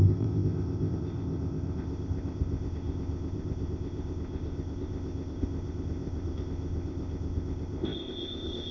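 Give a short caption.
Electric train standing at a station platform, its onboard equipment humming steadily in the carriage.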